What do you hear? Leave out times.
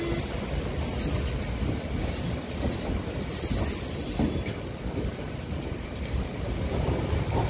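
Electric MEMU train's steel wheels running on the rails, heard from on board as it pulls into the station.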